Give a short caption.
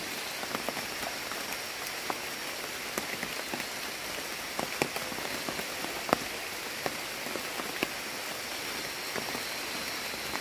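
Light drizzle falling on a camp tarp and forest leaves, with many scattered drips tapping.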